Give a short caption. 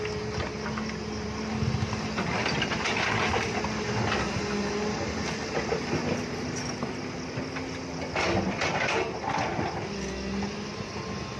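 JCB tracked excavator's diesel engine running under working load, its note shifting in pitch as the boom and bucket move. The bucket scrapes and knocks against earth and rocks several times.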